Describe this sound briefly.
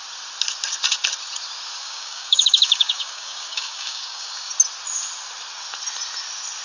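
European goldfinches feeding on sunflower seeds: scattered sharp clicks and taps as their beaks crack seeds and peck the feeder tray.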